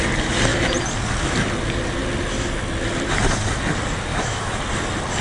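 Wind buffeting an action camera's microphone as a mountain bike is ridden, with tyre and trail noise underneath and occasional clicks and rattles.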